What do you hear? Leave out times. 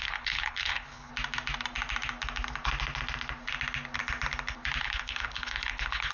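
XVX K75 Pro aluminium-cased, gasket-mounted mechanical keyboard being typed on fast: dense runs of key clacks in bursts, broken by short pauses.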